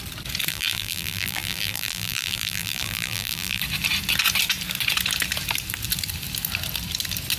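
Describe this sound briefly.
An egg frying in oil in a small pan over a wood campfire.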